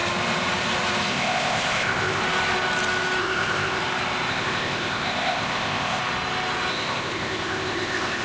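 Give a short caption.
Claas Jaguar 970 self-propelled forage harvester chopping maize, its MAN V8 engine running steadily under load, with a steady whine through it.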